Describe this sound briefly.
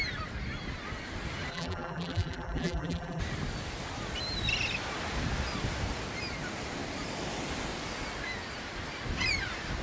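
Ocean surf washing steadily, with wind buffeting the microphone and making a low rumble.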